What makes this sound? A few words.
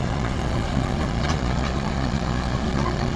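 bulldozer engine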